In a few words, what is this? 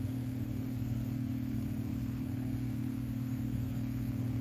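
electrical hum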